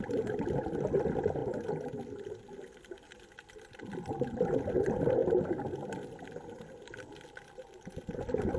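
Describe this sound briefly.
Scuba diver exhaling through a regulator, heard underwater.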